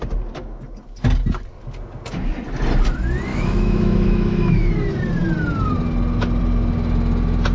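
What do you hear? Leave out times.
Tractor engine heard from inside the cab.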